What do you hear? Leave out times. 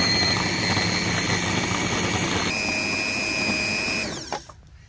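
Electric food processor running, its blades grinding bread into crumbs.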